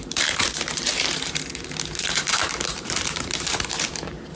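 Foil trading-card pack wrapper crinkling as it is torn open and handled while the cards are slid out. There are two bursts of crackling, about half a second in and around two seconds in, then softer rustling.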